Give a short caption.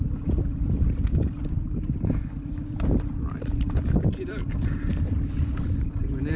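Wind buffeting the microphone on a small inflatable boat at sea: a dense, steady low rumble with a constant low hum underneath. Scattered small clicks and knocks come from fishing tackle being handled.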